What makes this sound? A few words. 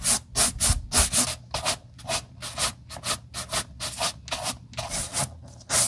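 shoe brush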